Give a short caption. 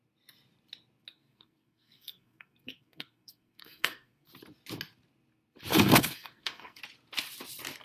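Hands and body moving: scattered light taps, clicks and rustles.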